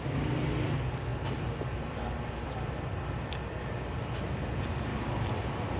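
Steady low rumbling background noise with a couple of faint clicks.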